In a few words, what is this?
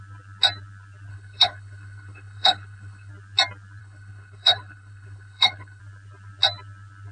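clock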